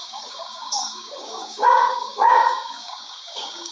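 A dog barking twice, about half a second apart, about two seconds in, over a steady high hiss.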